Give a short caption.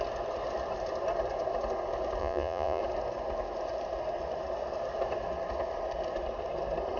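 G scale model train running along outdoor track, heard up close from aboard the train: a steady rattling hum of the wheels on the rails and the drive gearing, with an occasional sharp click.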